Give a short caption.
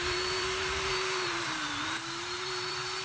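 Corded electric drill with a 6 mm chuck running free at high speed, a steady motor whine over a hiss.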